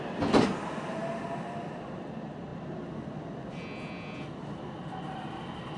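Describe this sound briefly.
JR West 225 series electric train running, heard from inside a cab: a steady rumble of running noise.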